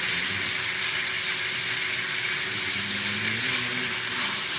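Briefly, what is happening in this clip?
Food sizzling in a frying pan on a gas stove, a steady frying hiss, with a few light taps of a utensil against the pan.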